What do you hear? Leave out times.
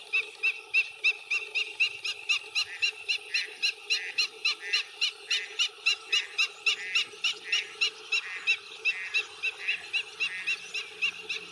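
Animal calls.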